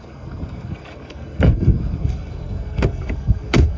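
Range Rover rear door being handled and shut: a heavy thud about one and a half seconds in, the loudest sound, then two sharper knocks near the end, over a low steady hum.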